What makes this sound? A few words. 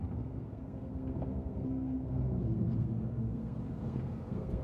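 ambient drone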